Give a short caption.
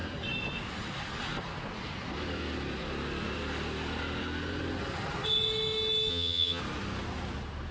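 A Hero Splendor Plus motorcycle's single-cylinder engine runs as it rides through dense road traffic, amid surrounding traffic noise.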